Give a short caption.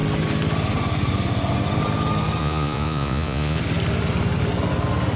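Road traffic: a steady engine rumble with several motor vehicles passing, each rising and falling in pitch as it goes by.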